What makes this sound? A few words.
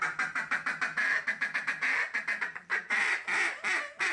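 game call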